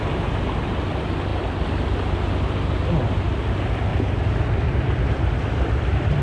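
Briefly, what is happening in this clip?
Shallow creek rapids rushing over rocks in a steady, loud rush.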